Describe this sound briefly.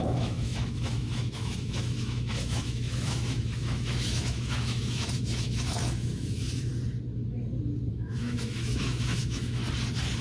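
A cloth rubbing and wiping across a smooth glass-ceramic cooktop in repeated strokes with short pauses.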